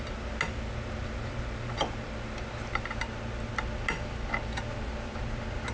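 Light metal-on-metal clicks and ticks, scattered and uneven, as a small steel hand tool is worked against the end of a threaded steel chamber sleeve; two sharper clicks stand out, one about half a second in and one past the middle.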